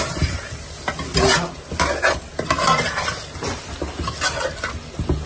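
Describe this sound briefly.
A spoon or spatula stirring food in a hot pan, with irregular scrapes and knocks against the pan over a steady sizzle of frying.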